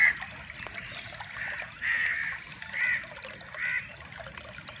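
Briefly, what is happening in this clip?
Birds calling over and over in runs of short calls, over a steady trickle of water running along a shallow grassy channel.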